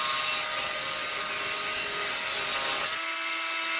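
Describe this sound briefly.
Stationary woodworking machines, a thickness planer and a table saw, cutting wooden boards.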